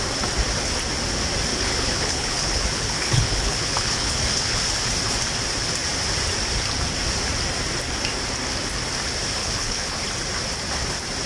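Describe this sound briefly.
Steady rain falling, with water running, under an even high hiss.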